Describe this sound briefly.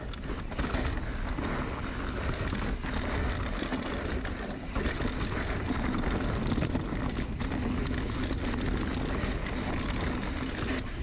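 Mountain bike ridden fast down a rough dirt trail: a constant rush of wind and tyre noise with the rattle of chain and frame, broken by sharp knocks from roots and rocks.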